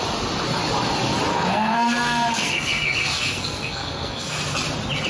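A cow moos once, a call of about a second starting about one and a half seconds in, followed by a few short bird chirps over a low steady background. It is a recorded rural soundscape played in a museum's village exhibit.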